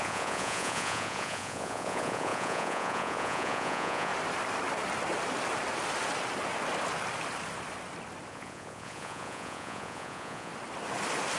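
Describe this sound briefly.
Ocean surf: a steady wash of water noise with three swells of waves breaking.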